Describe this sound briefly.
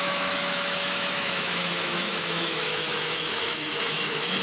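Die grinder with a flap disc grinding the paint off a lawn mower blade. The motor's steady whine sags and recovers in pitch as the disc is pressed on, over a harsh scraping hiss.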